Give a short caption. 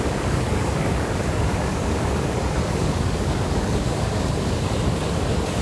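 Waterfall: river water pouring steadily over rock steps, a continuous rushing noise that is heavy in the low range.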